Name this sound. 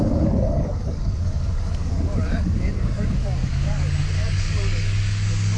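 wind noise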